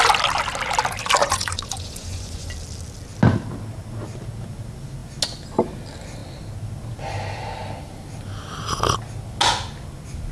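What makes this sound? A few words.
pouring liquid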